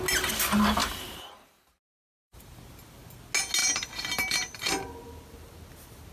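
Sharp metallic clinks with a short ring: a cluster of them about halfway through and one more a second later, as a bicycle's spoked front wheel hub is set into the steel fork dropouts. Lighter workshop clicks come before a brief dropout to silence.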